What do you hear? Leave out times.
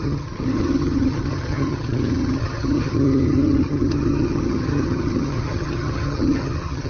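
Beta 300 RR two-stroke enduro motorcycle engine revving up and down as the throttle is repeatedly opened and shut, with many short dips and surges.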